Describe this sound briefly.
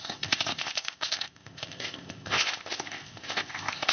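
Thin plastic parts bags crinkling and tearing open in the hands, with small plastic building pieces clicking and clattering against each other as they are shaken out.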